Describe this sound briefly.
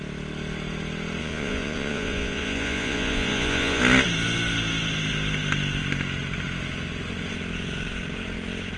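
KTM 250 SX-F dirt bike's single-cylinder four-stroke engine running under way.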